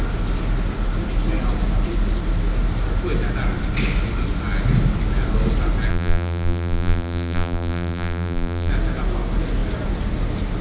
Late at night, traffic sound, Binaural recordings, Sony PCM D100+ Soundman OKM II
Hsinchu City, Taiwan, 21 September